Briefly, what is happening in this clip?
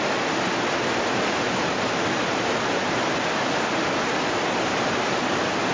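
Loud, steady rush of big whitewater river rapids, an even wash of water noise with no breaks.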